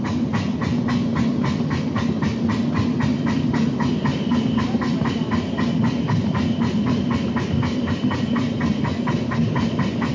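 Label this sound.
steam locomotive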